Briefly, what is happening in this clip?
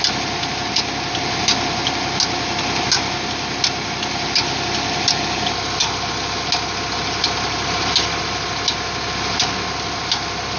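Massey Ferguson 260 tractor's diesel engine running steadily under load, driving a tubewell pump through its PTO shaft and a flat belt pulley.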